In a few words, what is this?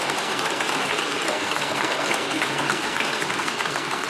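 audience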